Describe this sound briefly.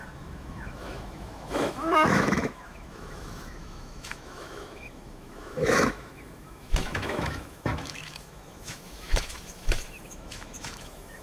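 Zebra calling.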